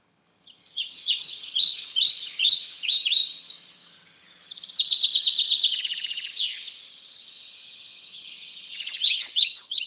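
Songbirds chirping and singing, starting about half a second in: quick falling chirps, then a fast run of repeated notes midway, then fainter calls that pick up again near the end.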